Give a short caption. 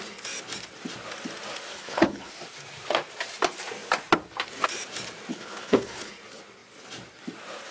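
Sharp knocks over a steady hiss.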